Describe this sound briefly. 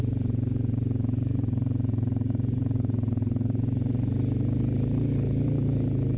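Honda Rancher 420 ATV's single-cylinder four-stroke engine running loud and close as the quad is ridden, with small shifts in pitch as the throttle changes.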